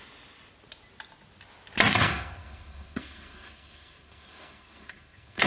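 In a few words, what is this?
bang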